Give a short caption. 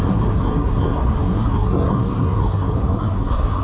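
Small speedboat's engine running at speed, a steady loud hum under a continuous rush of wind and water spray.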